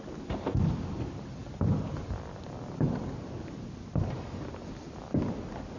Vogelsang, ex Soviet base, Germany - Stepping on rotten floor boards in the derelict sports hall
The wooden floors in Vogelsang's sports hall crack underfoot. But outside trees now grow unhindered throughout this abandoned Soviet military base, now a nature reserve. It is a 2km walk from the station or nearest road. One is free to explore the derelict buildings, which are open to wind and weather. It is an atmospheric place that surprises with unexpected details like colourful murals and attractive wallpapers in decaying rooms. There is a onetime theater and a sports hall with ancient heating pipes dangling down the walls. Lenin still stands carved out in stone. Forest wildlife is abundant and springtime birds a joy to hear.